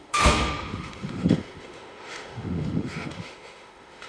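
A heavy door shutting with a sudden thud and a short metallic ring that fades over about a second, followed by a few softer knocks.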